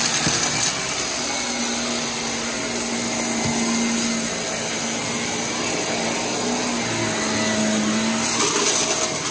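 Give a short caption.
Corded stick vacuum running steadily while pushed over carpet, a constant motor hum with the suction rush. A few brief clicks and rattles from the head.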